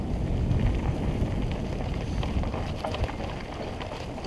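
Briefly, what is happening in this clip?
Wind buffeting a helmet-mounted action camera's microphone as a mountain bike rolls along a dirt singletrack, a steady low rumble with a few sharp clicks and knocks from the bike on the rough trail.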